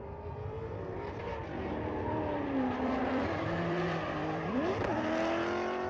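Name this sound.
race car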